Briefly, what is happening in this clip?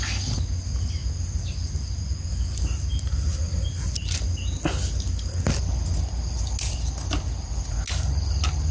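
Dry wooden sticks snapping and clacking as they are broken and laid down: about half a dozen sharp cracks scattered through, over a steady high insect drone and a low rumble.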